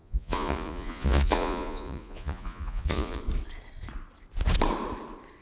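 Tennis rally: sharp racket-on-ball strikes and ball bounces, one every second or two, each ringing on in the large indoor hall.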